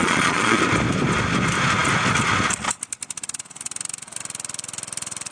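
Riding lawn mower's electric starter cranking the engine for about three seconds, then the engine catches and runs with a fast, even beat. It is a first start after the mower sat since autumn, with a freshly cleaned carburetor float bowl.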